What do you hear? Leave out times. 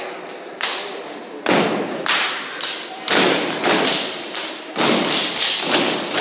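Step routine.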